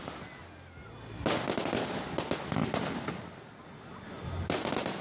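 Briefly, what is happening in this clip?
Aerial fireworks bursting in rapid volleys of sharp crackling pops.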